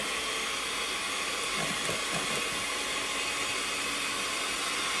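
VonShef electric hand mixer running steadily, its twin beaters whisking double cream and honey in a plastic tub, with a steady high motor whine over the whir. The cream is being whipped toward soft peaks.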